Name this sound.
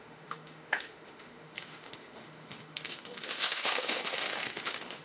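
card pack wrapper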